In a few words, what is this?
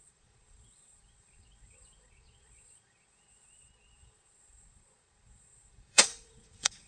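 air rifle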